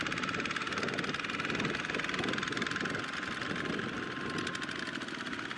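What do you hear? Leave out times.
Single-cylinder Kubota ZT155 diesel engines of several two-wheel walking tractors running under load as they pull loaded trailers through the mud.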